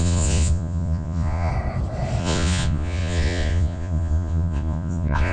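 Light rubbing and scraping of a plastic funnel being held and shifted in a second funnel, and a plastic bottle of automatic transmission fluid being handled, with a short sharp tap near the end.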